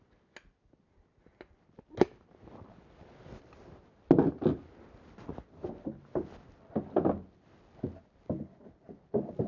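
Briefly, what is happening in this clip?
Wooden hive-super boards knocking and clattering as they are handled and fitted together on a workbench.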